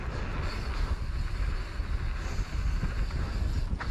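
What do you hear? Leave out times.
Raw ride sound of a mountain bike on a dirt flow trail: tyres rolling over the ground with wind rushing over the camera microphone, and a few short clicks and rattles from the bike now and then.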